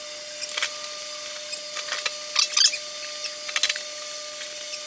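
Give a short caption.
Small metal clicks and scrapes of nuts being handled and threaded onto bolts along a tank bracket, in short irregular bursts.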